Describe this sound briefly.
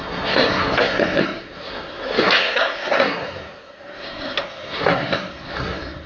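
Skateboard on concrete: wheels rolling, with sharp clacks of the tail popping and the board slapping down on landings, repeated trick after trick.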